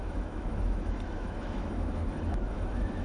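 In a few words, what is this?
mobile phone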